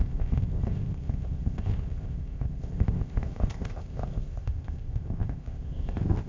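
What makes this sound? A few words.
car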